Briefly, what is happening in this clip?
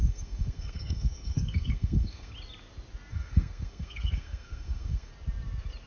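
Birds calling outdoors: short chirps and quick downward-sweeping whistled notes, scattered through.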